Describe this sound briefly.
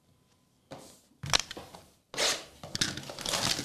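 Plastic shrink wrap being torn and crinkled off a trading-card blaster box: a couple of short taps and scrapes.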